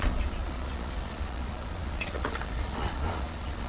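Scissors snipping strawberry runners and dead leaves: a sharp snip just after the start, then a few quicker snips about two and a half seconds in.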